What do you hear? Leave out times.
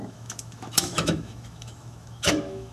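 Hand wrench and steel brake caliper bracket clinking and clanking in scattered bursts as the rear bracket's bolts are undone and the bracket is taken off the rotor, over a faint steady hum.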